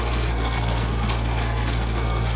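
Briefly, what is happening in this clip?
Mini tractor engine running steadily at constant speed, driving a PTO-shaft post hole digger whose auger is turning in the soil. A steady low hum, with light scattered ticks and rattles over it.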